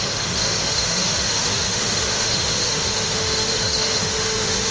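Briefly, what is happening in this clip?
Claas Lexion combine harvester running under load while cutting rapeseed.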